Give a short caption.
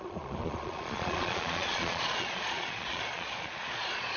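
Class 390 Pendolino electric train passing at speed on the fast line.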